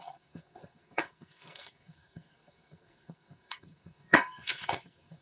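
A small steel cup scraping through wheat flour and clinking against stainless steel bowls as flour is scooped from one bowl and tipped into the other. There are a few sharp clinks, the loudest about two-thirds of the way through, over a steady high insect trill.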